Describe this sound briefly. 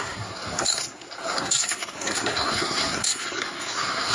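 Horizontal-spindle duplex surface grinding machine running with a steady hum, its coolant flowing, while metal workpieces clink sharply and irregularly as they move through it and along the discharge chute.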